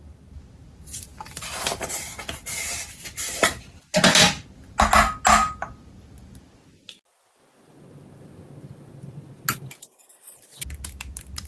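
Close-up handling sounds: a couple of seconds of rustling, like packaging being torn, then a few loud sharp knocks and clicks in quick succession. One more sharp click follows, then scattered faint ticks.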